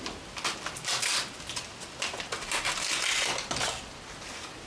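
Paper tea-bag envelope being torn open and handled, giving a string of short, crisp crackles and rustles.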